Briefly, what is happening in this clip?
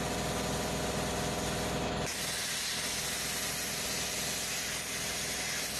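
ArcDroid CNC plasma cutter's torch cutting through a steel handsaw blade: a loud, steady rushing hiss of the plasma arc and its air.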